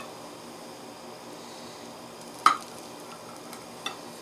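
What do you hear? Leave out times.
Metal knife blade clicking against a ceramic plate while cutting a slice of set gelatin.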